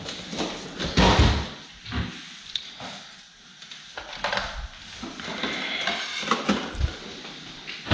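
Kitchenware being handled: rummaging in a drawer of plastic containers and setting a plate on a kitchen scale, heard as a series of knocks and clatters with quieter rustling between them, loudest about a second in and near the end.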